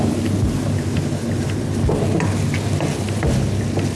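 Diced chicken and onion sizzling in a frying pan as they brown. A wooden spatula stirs them, clicking sharply against the pan now and then.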